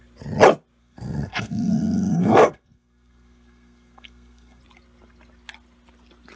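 A dog barks once, then growls for about a second and a half, the growl ending in a second loud bark.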